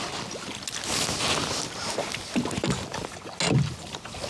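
A few knocks and bumps in a small aluminium boat as a hooked trout is played and the landing net is brought out, the loudest about three and a half seconds in, over wind noise.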